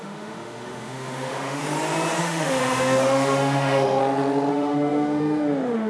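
A motor vehicle's engine accelerating: its note climbs and grows louder, holds steady, then drops sharply about five and a half seconds in, as at a gear change.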